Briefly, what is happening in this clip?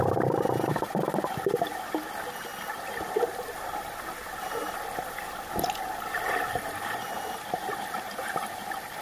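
Pool water splashing, gurgling and bubbling around a swimmer, picked up by a camera in a waterproof case at and below the surface, so the sound is muffled.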